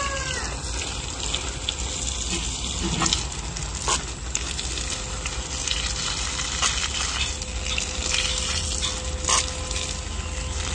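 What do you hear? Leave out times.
Water spraying from a garden hose nozzle onto vegetable beds, a steady hiss.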